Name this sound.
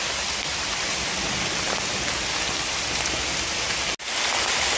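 rain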